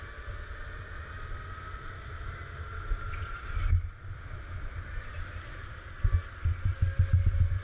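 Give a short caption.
Electric go-kart driven at speed, its motor whine rising and falling with speed, over a heavy rumble of vibration and wind on the onboard camera.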